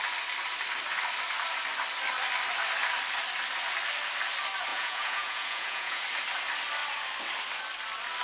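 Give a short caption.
Food frying in a pan, sizzling steadily, with a few light clicks as it is stirred.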